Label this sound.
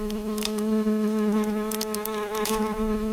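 insect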